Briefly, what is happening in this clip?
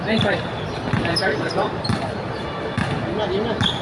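A basketball bouncing repeatedly on a hard court, a series of short irregular thuds, with players' voices calling out in the background.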